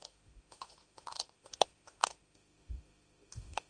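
Armadillo chewing and biting into a snake, an irregular run of sharp crunches and clicks, the two loudest about halfway through.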